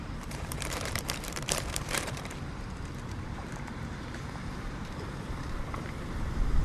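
Crisp lettuce leaves crackling and crinkling as they are handled and pressed onto a burger, a run of quick crackles about half a second in that lasts a couple of seconds. Near the end, wind rumbles on the microphone.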